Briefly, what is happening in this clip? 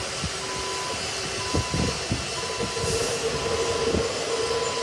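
Highrail railcar-mover truck shoving a hopper car while backing.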